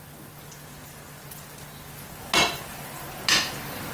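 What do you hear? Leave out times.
Meatballs laid back one at a time into hot oil in a frying pan, each setting off a short spit of sizzling.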